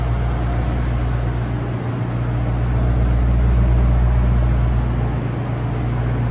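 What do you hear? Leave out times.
City street traffic.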